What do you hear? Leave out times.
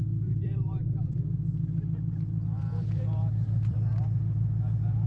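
Holden VY Commodore wagon's LS1 V8 running steadily at a constant speed right after a burnout.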